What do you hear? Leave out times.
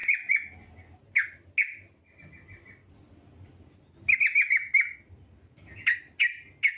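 Female yellow-vented bulbul calling to a male.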